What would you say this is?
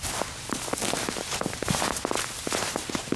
Sound effects > Human sounds and actions
Walking in fresh snow Recorded with Zoom H5 Studio and FEL Clippy microphone
foot, step